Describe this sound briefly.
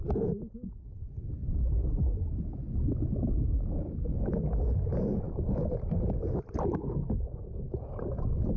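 River water rushing and splashing around a kayak in rough water, with irregular splashes throughout and wind buffeting the microphone.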